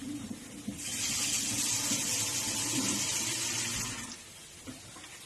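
Water running from a kitchen tap in a steady hiss, turned on about half a second in and shut off about three seconds later.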